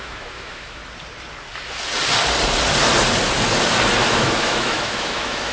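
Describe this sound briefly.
Shore surf.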